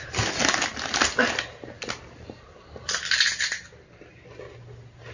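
Two bursts of crisp rustling and crunching from a snack chip bag being handled and chips being eaten: one in the first second and a half, a shorter one about three seconds in.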